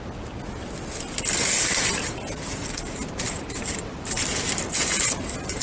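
Crinkling and rustling of a fast-food burrito wrapper being handled and set aside, in irregular bouts starting about one and a half seconds in.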